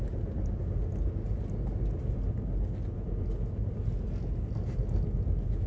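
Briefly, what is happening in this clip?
Running noise of the VIA Rail Canadian passenger train heard from inside a car: a steady low rumble of wheels on the rails.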